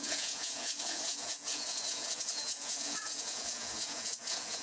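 Small personal blender grinding dry kibble into powder: a loud motor whir with hard kibble pieces rattling and clattering inside the cup.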